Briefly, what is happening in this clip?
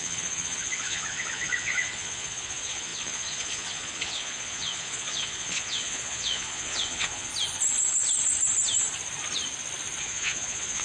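Birds and insects.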